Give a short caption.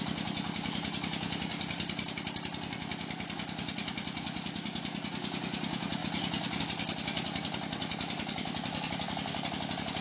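Single-cylinder diesel engine of a công nông two-wheel tractor cart, running hard with a fast, even chugging as it hauls the cart through deep mud.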